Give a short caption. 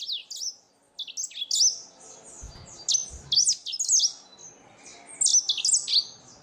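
Grey singing finch singing.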